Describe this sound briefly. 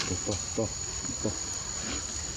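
Insects droning steadily as one continuous high-pitched tone.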